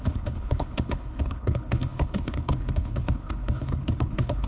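Typing on a computer keyboard: an uneven run of key clicks, about five a second.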